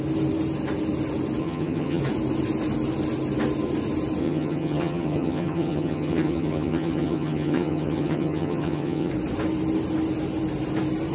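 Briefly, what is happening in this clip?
Small sheet-fed offset printing press running, a steady machine hum with light, regular clicking from its moving parts.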